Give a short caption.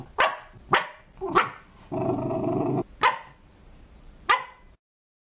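Miniature pinscher barking.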